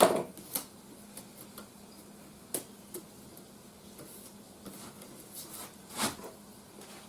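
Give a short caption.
Scattered light clicks, rustles and knocks from hand work with wood veneer.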